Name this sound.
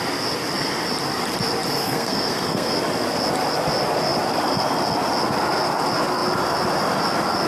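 cricket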